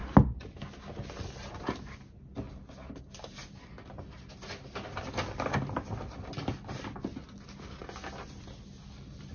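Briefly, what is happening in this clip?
Paper sheets and study books handled on a wooden desk.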